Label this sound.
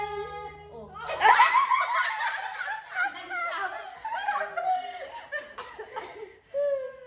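laughter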